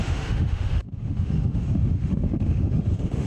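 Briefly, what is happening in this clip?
A diesel coach driving past close by.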